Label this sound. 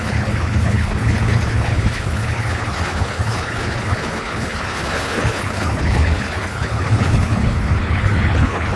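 waves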